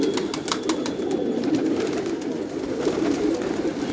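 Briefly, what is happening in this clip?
A flock of domestic pigeons cooing all together in a continuous low chorus.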